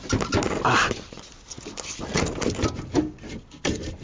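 Rubber heater hose of a Trabant 601 being worked onto its duct by hand: rubbing, scraping and irregular clicks and knocks, with one loud breathy rush about a second in.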